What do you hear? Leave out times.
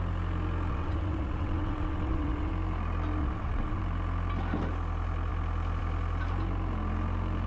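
Yanmar C25R crawler dumper's three-cylinder diesel engine running steadily at a constant speed, with a few light knocks over it.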